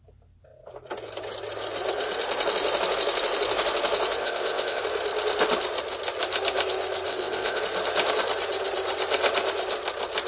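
Necchi electric sewing machine starting about half a second in, picking up speed, then stitching steadily through layered fabric with a rapid, even needle rhythm, and stopping just at the end.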